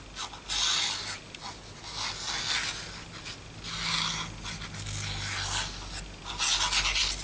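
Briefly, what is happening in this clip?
Sheets of cardstock being handled by hand.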